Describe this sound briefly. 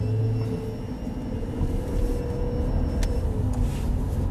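Maserati Levante SUV driving.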